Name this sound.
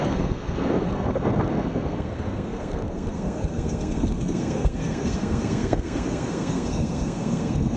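jet aircraft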